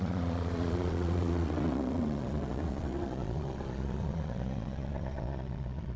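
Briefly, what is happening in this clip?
Semi-truck diesel engine brake (Jake brake) firing hard as the truck decelerates down the track: a loud, rapid rattling bark that starts suddenly and holds for the whole pass.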